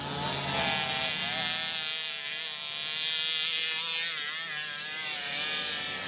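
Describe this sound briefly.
Several racing mopeds' small two-stroke engines buzzing at high revs.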